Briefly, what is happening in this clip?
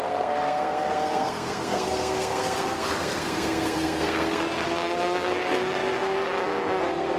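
Several classic racing motorcycle engines at high revs, their pitch repeatedly rising and falling as the bikes accelerate, change gear and pass by, with more than one engine heard at once.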